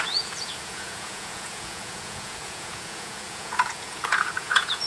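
A person taking several gulps of iced cola from a metal tumbler near the end, over a steady outdoor background hiss.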